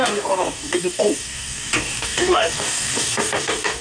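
Metal spatula chopping meat on a hot flat-top griddle: repeated sharp clacks of the blade on the steel over the steady sizzle of the frying meat. The strikes come faster in the last second.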